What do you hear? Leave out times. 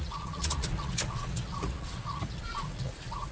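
Chickens clucking as they feed.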